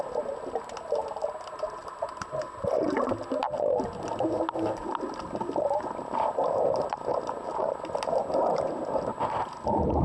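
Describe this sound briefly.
Muffled underwater sound from a camera moving along a boat hull, with scattered small clicks and knocks.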